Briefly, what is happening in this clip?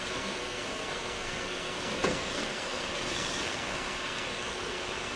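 Steady mechanical hum with a whirring noise and a couple of constant tones.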